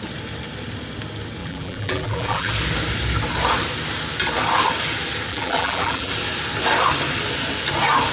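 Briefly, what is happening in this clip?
Raw mutton pieces sizzling in hot ghee and fried onions in a metal pot.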